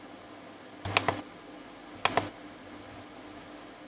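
Two short clusters of two or three sharp clicks, about a second apart, from fingers working the buttons and controls of a FrSky ETHOS radio transmitter.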